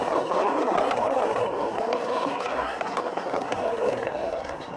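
Skateboards rolling at a skatepark, with a steady wheel roar and frequent sharp clacks of decks and trucks, the loudest about a second in.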